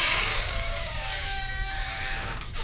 Sound effects > Objects / House appliances
squeaky wood door 02
Squeaky wood door opening
opening, open, wood, door, squeak